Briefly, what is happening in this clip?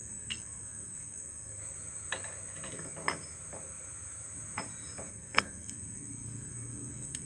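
Metal clutch parts of a Yamaha RX-King clicking and clinking as the clutch hub is fitted into the clutch housing by hand.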